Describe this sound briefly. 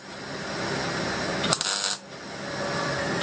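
MIG welder arc crackling through a series of short stitch welds on the steel gas-bottle body.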